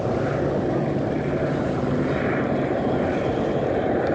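Two racing speedboats' engines running flat out, a steady engine drone.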